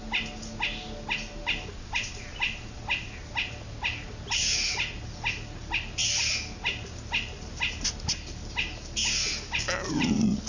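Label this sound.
animal call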